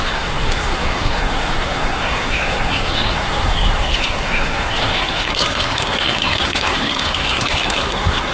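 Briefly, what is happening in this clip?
Forest ambience: water running or trickling steadily, with small birds chirping through the first part.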